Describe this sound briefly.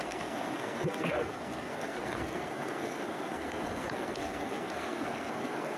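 Taiga river rushing over stones in a steady wash.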